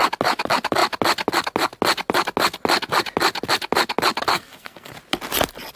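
A knife blade scraping birch bark into fine tinder, a quick run of scratchy strokes about six a second. Shortly before the end the strokes stop, and three or four harder scrapes of a ferro rod throw sparks onto the bark.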